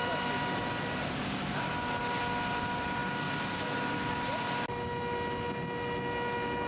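Fishing boat engines running, a low rumble with a steady pitched whine over it, and wind buffeting the microphone. The hiss of wind and spray drops about four and a half seconds in.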